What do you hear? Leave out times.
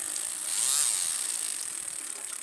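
Homemade water pump running with a steady high whine and rattle while water splashes from its outlet tube onto leaves.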